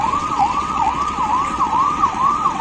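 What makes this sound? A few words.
siren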